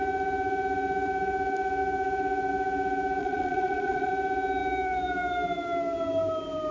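Nissan Leaf permanent-magnet AC traction motor spinning unloaded on a 48-volt AC controller, giving a steady electric whine. About five seconds in, the pitch starts to fall gradually as the motor slows down.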